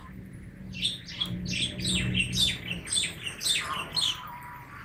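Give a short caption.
A flock of white domestic geese honking.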